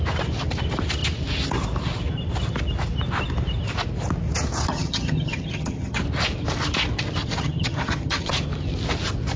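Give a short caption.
Tennis rally on an outdoor hard court.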